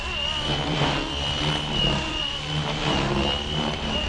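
FlyWing FW450 V3 electric RC helicopter flying: a steady high-pitched motor and rotor whine that wavers slightly in pitch, over a low rotor hum.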